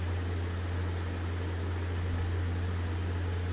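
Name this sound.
hum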